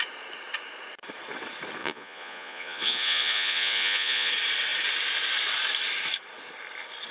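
A handheld power drill runs steadily for about three seconds, then stops abruptly. A few sharp clicks and knocks come before it.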